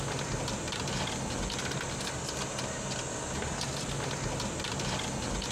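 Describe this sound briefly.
Car driving along a bumpy dirt track, heard from inside the cabin.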